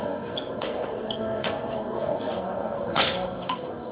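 Steady high chirring of crickets, with sharp clicks of badminton rackets striking a shuttlecock. The loudest hit comes about three seconds in, followed by a lighter one about half a second later.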